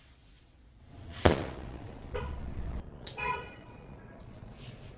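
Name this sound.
firework rocket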